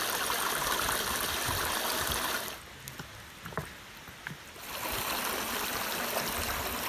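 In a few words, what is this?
stream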